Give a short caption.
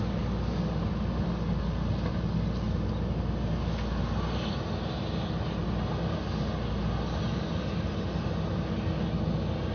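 JCB 3DX backhoe loader's diesel engine running steadily under digging load as the backhoe arm works, with a few faint knocks now and then.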